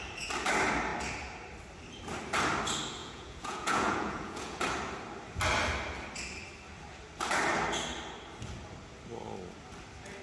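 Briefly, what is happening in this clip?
A squash rally.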